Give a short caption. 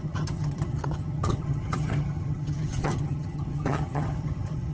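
Foil trading card packs and their cardboard box being handled and set down: scattered rustles, taps and clicks over a steady low hum.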